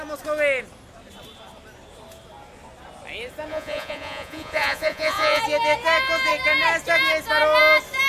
de Mayo, Centro histórico de Puebla, Puebla, Pue., Mexique - Calle 5 de Mayo - Puebla
Puebla (Mexique)
Rue 5 de Mayo
d'innombrables marchands ambulants. - extrait